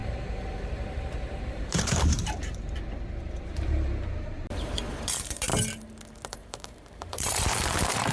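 A car tyre slowly rolling over brittle objects, including plastic syringes, and crushing them. There are a few sharp cracks and snaps, then a longer, loud crunching and crackling near the end.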